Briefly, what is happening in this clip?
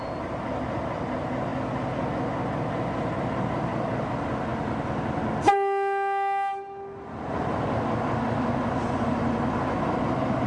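Peckett diesel shunting locomotive 'Austins No. 1' running as it approaches, its engine steadily growing louder.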